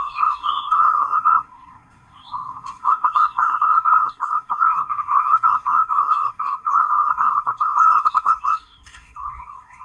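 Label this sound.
zebra dove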